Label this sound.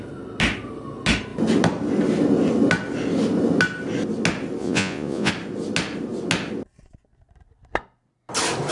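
hammer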